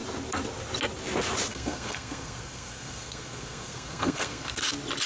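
Steel mounting bracket handled against a steel lally column: scattered light clinks and taps, then a run of louder scraping and rustling over the last second and a half.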